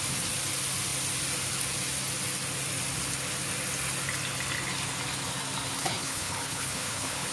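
Water poured into a frying pan of winter melon chunks, splashing over the pieces, over a steady low hum.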